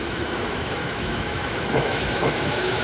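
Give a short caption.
Izu Kyuko 3000 series electric train pulling away from the platform, its noise growing steadily louder as it picks up speed, with a steady motor whine and wheels clicking over rail joints.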